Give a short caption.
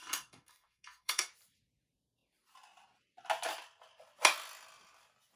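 Bolt of a Savage 110 short-action rifle being slid back into the receiver and worked.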